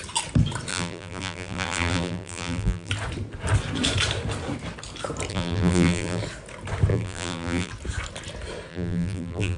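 A person eating soft masala khichri by hand: wet chewing and lip smacking in short, irregular bursts.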